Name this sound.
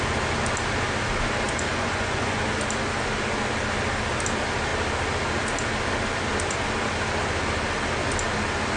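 computer mouse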